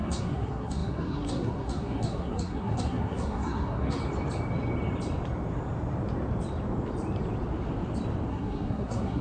Area around Blackwell Forest Preserve
Birds, fisherman, wind, water